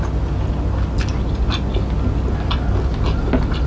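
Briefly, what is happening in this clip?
Close-miked eating sounds: a person chewing a mouthful of rice and soy-sauce egg, with scattered small wet clicks of mouth and fingers in the rice.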